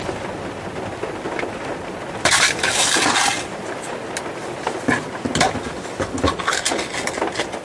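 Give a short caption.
Steady rain falling on the roof of a small VW van, heard from inside the cabin.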